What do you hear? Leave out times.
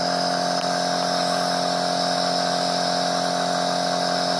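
Pari TurboBoy S compressor nebulizer running, a constant hum with hiss.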